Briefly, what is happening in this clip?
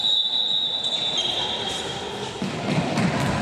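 Handball match play on a wooden sports-hall floor: scattered knocks of the ball and feet on the floor.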